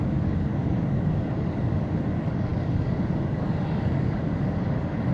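A steady low roar of wind and distant ocean surf, with no distinct wave crash standing out.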